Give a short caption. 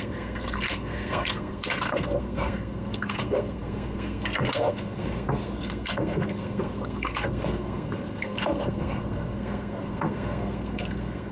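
Black potato masher working boiled potatoes into hot cream-based soup in a metal pot: irregular wet squishing and sloshing with scattered sharp clicks and knocks.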